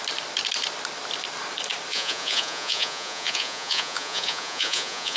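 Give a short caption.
Typing on a computer keyboard.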